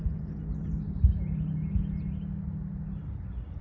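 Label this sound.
train horn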